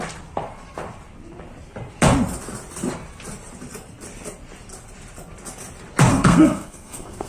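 Gloved punches landing on a hanging stack of rubber tyres used as a heavy bag: lighter knocks, with two hard hits about one and a half seconds in and a cluster of them about five and a half seconds in, echoing off bare concrete.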